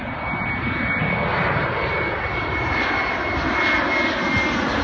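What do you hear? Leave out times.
Boeing 737-400's CFM56 turbofan engines on final approach, passing low overhead.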